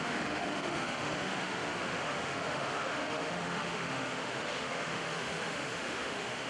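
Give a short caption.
A steady rushing hiss of wind and surf noise.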